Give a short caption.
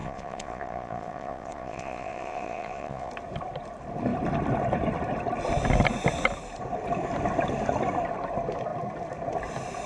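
Scuba diver breathing through a regulator underwater.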